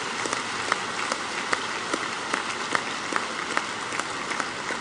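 Large audience applauding, a steady mass of hand claps.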